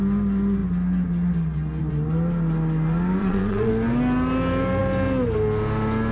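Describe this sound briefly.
Snow bike engine running hard under the rider, its pitch rising and falling with the throttle.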